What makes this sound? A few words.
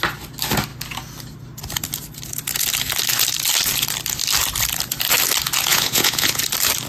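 card pack wrapper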